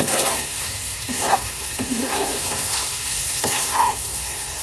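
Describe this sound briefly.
Thick masala with paneer cubes and peas sizzling in a nonstick pan on a medium gas flame while a wooden spatula stirs and scrapes through it in short, uneven strokes.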